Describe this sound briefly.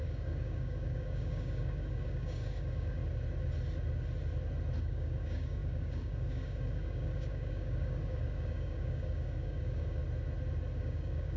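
Belt sander running steadily, with a low rumble under a constant motor hum. A few faint clicks come and go over it.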